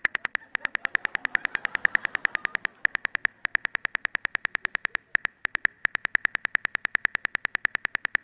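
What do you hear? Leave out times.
Smartphone keyboard key clicks as a text message is typed.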